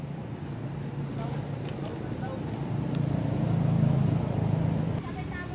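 A motor vehicle's engine running nearby, a steady low hum that grows louder and then drops away suddenly about four and a half seconds in.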